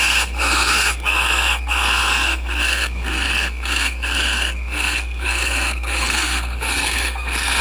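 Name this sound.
owl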